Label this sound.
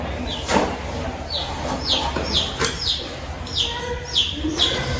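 bird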